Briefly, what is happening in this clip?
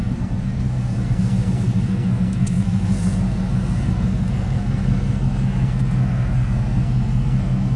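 1987 GMC 1500 pickup's engine idling steadily, heard from inside the cab, with a steady low hum.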